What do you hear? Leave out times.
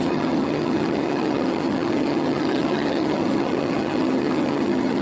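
Airbus A320neo engines and airflow heard from inside the cabin over the wing during the climb after takeoff: a loud, steady drone that stays even throughout.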